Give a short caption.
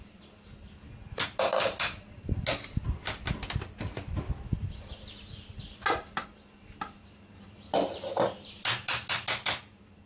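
Kitchenware knocking: a metal whisk, a ceramic mixing bowl and a metal ring mould tapped against each other and the stone counter in short runs of sharp taps.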